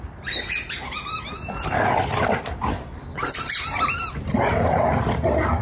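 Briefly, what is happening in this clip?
A dog whining in repeated high, wavering cries, with a few lower, throatier cries mixed in.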